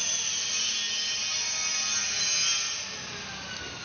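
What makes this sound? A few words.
motor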